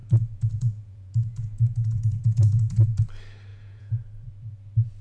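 Typing on a computer keyboard: a quick run of keystrokes for about three seconds, then a couple of lone taps near the end, over a steady low hum.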